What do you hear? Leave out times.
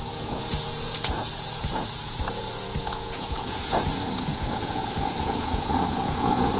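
High-pressure sewer jetter running steadily.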